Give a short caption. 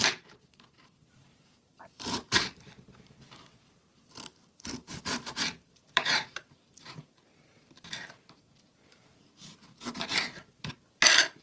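Kitchen knife slicing limes on a plastic cutting board. The blade cuts through the fruit and knocks and scrapes on the board in irregular strokes and short runs of chops, with pauses between them.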